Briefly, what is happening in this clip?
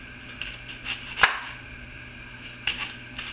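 Kitchen knife slicing a peeled onion thinly on a wooden cutting board.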